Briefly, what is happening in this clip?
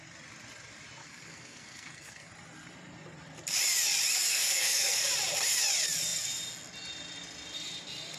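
Power drill driving screws into the rim of a wooden blower housing.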